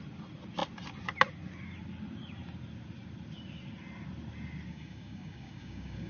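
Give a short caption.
Outdoor ambience with a steady low rumble and faint bird calls, broken by a few sharp clicks from handling the cardboard box and the plastic phone case.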